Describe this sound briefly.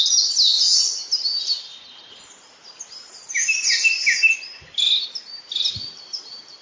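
Birds chirping and singing, many short calls overlapping, with a few whistles that swoop up in pitch now and then.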